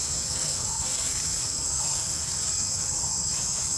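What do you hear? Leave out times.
Steady high-pitched chorus of insects droning without a break.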